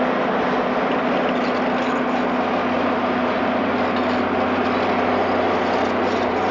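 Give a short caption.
EMD FP7A diesel-electric locomotive running under power as it passes close by, its two-stroke V16 diesel making a steady drone.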